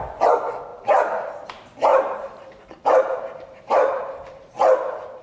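Poodle barking single barks at a steady pace, about one a second, seven times. It is counting out the answer to a sum on cue, part of a run of ten barks.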